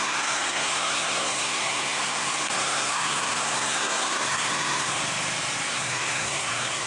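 Steady hiss-like outdoor background noise with no distinct source, and one sharp click about two and a half seconds in.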